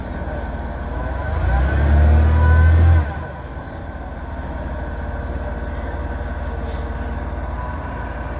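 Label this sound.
truck engine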